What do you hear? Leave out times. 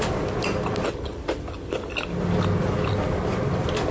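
Crispy fried brinjal (baingan) pakoras crunching: a run of sharp crackles and snaps.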